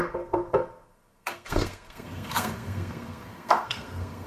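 Three quick knocks on a door, then the latch and handle click several times as the door is opened, with noisy movement between the clicks.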